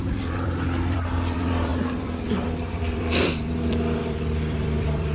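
Steady low hum of a distant motor, with a brief hiss about three seconds in.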